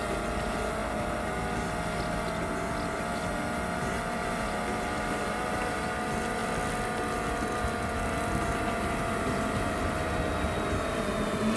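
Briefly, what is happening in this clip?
DJI Mavic Air 2 quadcopter's motors and propellers whining steadily in flight, with its left front motor newly replaced; several tones drift slightly in pitch.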